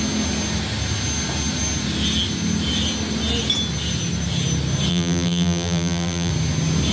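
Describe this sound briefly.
Motor scooter engine idling steadily.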